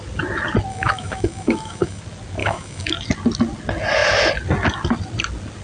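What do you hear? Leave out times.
Soft chewing and mouth sounds of someone eating soupy fried instant noodles, with scattered small clicks of wooden spoon and fork against the plate.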